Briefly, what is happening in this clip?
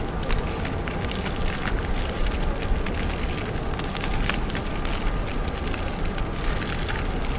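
Floor fountain jets splashing onto wet paving.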